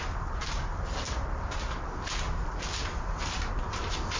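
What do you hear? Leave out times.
Footsteps and scattered light clicks of parts being handled, over a steady low rumble.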